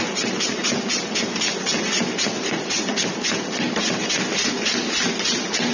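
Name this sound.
grater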